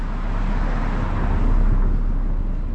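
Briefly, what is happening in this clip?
A passing vehicle.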